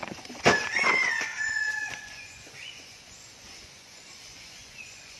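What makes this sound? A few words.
rooster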